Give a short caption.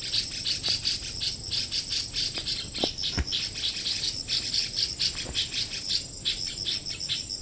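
Insects calling in the forest.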